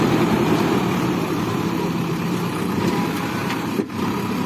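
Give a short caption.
Diesel engine of a JCB backhoe loader running steadily under load while it digs and loads.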